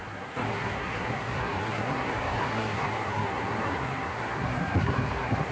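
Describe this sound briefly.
City street traffic and a bus engine running, heard from the open top deck of a moving sightseeing bus: a steady, loud wash of road noise.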